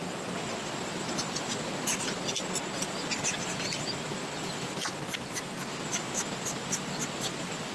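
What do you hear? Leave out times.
Toothbrush scraping and scratching against lychee tree bark.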